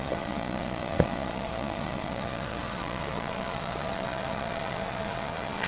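Steady whooshing background noise, like a fan or air conditioner, with one sharp click about half a second in.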